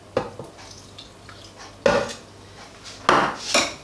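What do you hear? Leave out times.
Hand-held immersion blender puréeing skinned morcilla (blood sausage) with a little milk in its plastic beaker. After a few scattered knocks.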